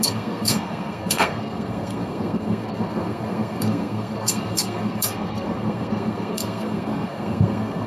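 Casino chips and dice clicking as they are picked up and set down on a felt craps layout: about eight sharp, irregular clicks, over a steady low hum.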